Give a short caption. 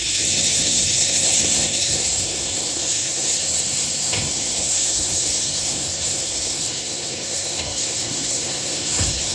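Oxyacetylene torch burning with a steady hiss.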